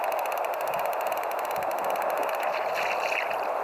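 Steady wash of sea water around a fishing kayak on a gentle swell, with a faint, fast, regular ticking that stops about two-thirds of the way through.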